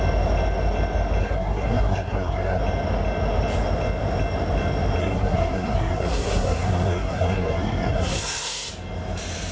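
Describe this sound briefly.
Diesel freight locomotives running past at the rear of a train, with a heavy engine rumble and a steady high whine over it, and a few sharp knocks.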